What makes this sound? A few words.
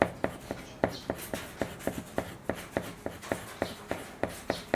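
coloured pencil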